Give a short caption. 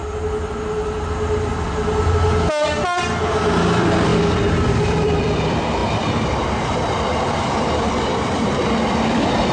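Class 66 diesel-electric freight locomotive.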